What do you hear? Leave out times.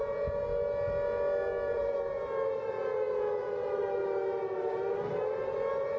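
Loud siren wailing.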